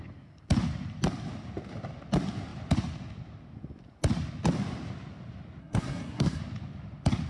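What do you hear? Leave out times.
A 50-shot mortar rack of mixed aerial firework shells, mostly Danger Doll Maneater shells, going off: shells launching and bursting in loud sharp bangs.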